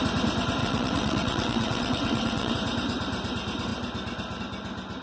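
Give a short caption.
A small engine running at a steady idle, with an even, rapid firing beat.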